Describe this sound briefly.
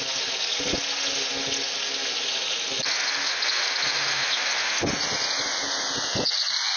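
A power tool running steadily with a noisy grinding hiss, with a few short knocks.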